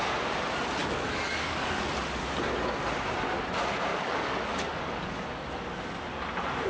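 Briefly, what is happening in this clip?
A high-reach demolition excavator working, its engine and hydraulics running steadily under a dense wash of crunching and clattering from breaking concrete and falling debris, with many small knocks scattered throughout.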